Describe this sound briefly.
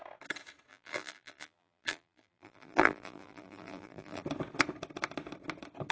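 Close-up hand-work sounds.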